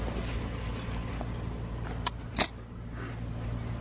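A steady low hum with a faint background hiss, broken a little past halfway by two short clicks close together, the second louder.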